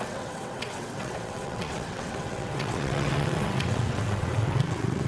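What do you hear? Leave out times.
HP Scanjet Enterprise Flow 7500's automatic document feeder running steadily as it pulls sheets through.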